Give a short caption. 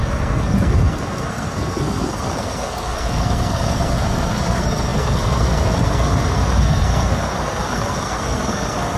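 Scania R490's 13-litre straight-six diesel idling steadily.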